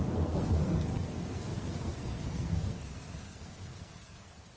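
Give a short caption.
Thunderstorm sound.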